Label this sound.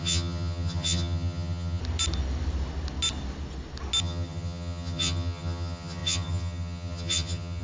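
GPS device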